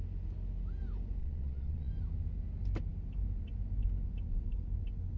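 Steady low rumble of a car's engine and tyres on the road, heard inside the cabin. A sharp click about halfway through is followed by a run of light, even ticks, about three a second.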